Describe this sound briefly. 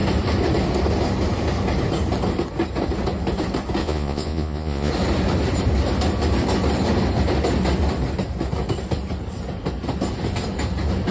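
R142 subway train entering the station on elevated track: a steady rumble of steel wheels with quick clacking over the rail joints, plus the train's propulsion noise.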